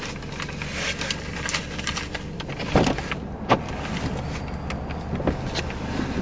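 A paper takeout bag and a drink cup rustling and knocking as they are handled inside a car, with a few louder knocks near the middle, over a steady low hum from the car.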